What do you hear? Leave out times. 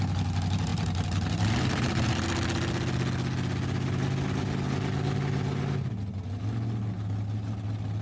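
Monster truck engine idling and revving.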